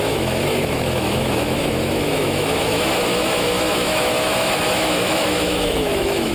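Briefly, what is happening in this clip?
Dirt late model race car's V8 engine at racing speed, heard from a camera mounted on the car.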